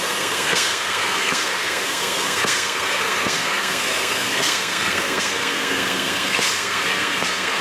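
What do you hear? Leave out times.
FS 741.120 steam locomotive hissing steam steadily.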